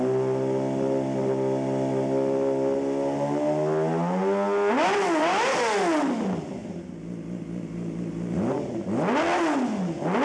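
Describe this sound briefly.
2006 Yamaha R6 inline-four sport-bike engine idling through an aftermarket side-mounted muffler and revved in place: it climbs slowly to one long rev that falls back.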